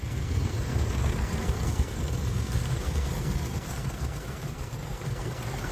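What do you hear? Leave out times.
OPW PDQ ProTouch Tandem automatic car wash heard from inside the car: a low rumble.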